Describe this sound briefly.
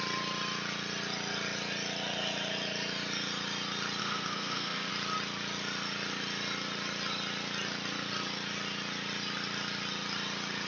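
Pressure washer running steadily: an even small-engine drone under the hiss of the high-pressure water spray.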